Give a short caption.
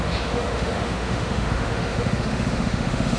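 A motor engine drones steadily.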